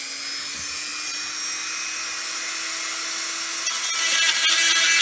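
Dremel rotary tool with a drill bit running, a steady motor whine that climbs slightly in pitch as it spins up. About four seconds in, the bit starts cutting into the taxidermy form, and the sound gets louder and gritty.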